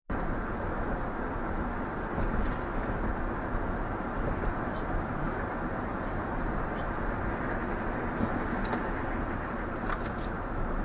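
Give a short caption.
A car's dashcam recording of it driving along a highway: a steady rush of road and tyre noise with the engine underneath, with a faint high whine and a few faint clicks.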